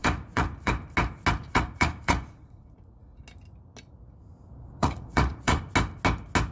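Mallet striking a steel socket to drive a wheel bearing's outer race into a steering knuckle: about ten sharp, slightly ringing taps at roughly three a second, a pause of a couple of seconds, then about six more. The bearing is being pressed home and is nearly seated.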